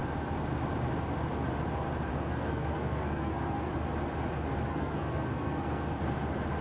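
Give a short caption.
A boat's diesel engine running steadily, heard from on board: a low, even drone with a faint steady whine above it.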